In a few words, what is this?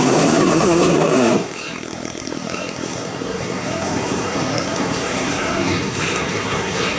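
balloon burner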